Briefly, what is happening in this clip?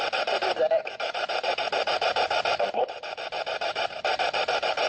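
Spirit box sweeping through radio stations: a continuous fast choppy crackle of static and snatches of broadcast sound, with brief dropouts a few times. The investigators hear words in it, captioned as "I'm on, fool! Ouija".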